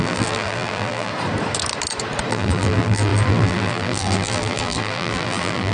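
Wind buffeting the microphone in gusts, with clusters of small sharp clicks about one and a half seconds in and again around three and a half to four and a half seconds in.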